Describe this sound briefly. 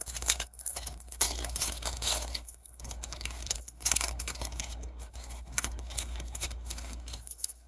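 Foil wrapper of a trading-card pack being torn open and crinkled by hand.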